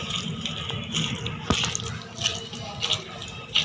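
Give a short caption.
Boiled jackfruit, chopped onion and garlic being mixed by hand in a steel plate: soft, irregular squishing and rustling.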